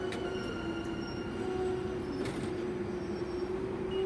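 Hong Kong double-decker electric tram running along its rails, a steady whine over the rumble of the wheels, with a couple of brief clicks; the whine stops shortly before the end.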